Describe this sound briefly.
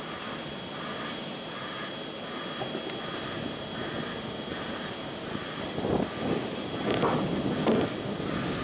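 Outdoor ambience at a factory: a steady thin high-pitched whine over a background hum.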